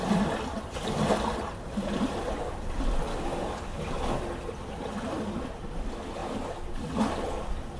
Waves recorded from dressing cabin and then near the water.
Ida-Viru maakond, Eesti, 9 May